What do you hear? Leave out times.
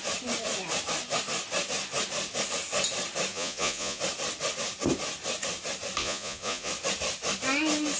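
Latex balloon being rubbed quickly back and forth against hair to build up static charge: a fast, rhythmic scratchy rubbing.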